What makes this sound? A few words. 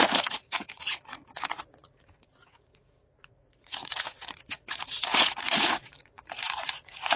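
card pack wrapper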